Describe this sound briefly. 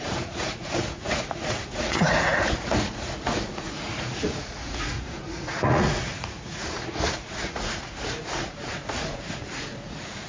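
Whiteboard duster rubbing across a whiteboard in quick, repeated wiping strokes.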